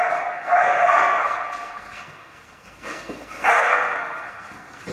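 Dog barking in loud bursts that echo in a large hall: barks at the start and just after, another burst about three and a half seconds in, and a short one near the end.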